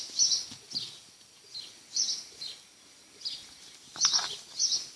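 Small birds chirping: short clusters of quick high notes repeating every second or so, with a denser run of chirps about four seconds in.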